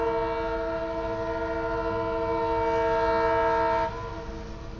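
Locomotive air horn sounding one long blast of about four seconds, a chord of several steady tones, cutting off sharply about four seconds in. The horn is that of the approaching EMD GP38-2 diesel locomotive.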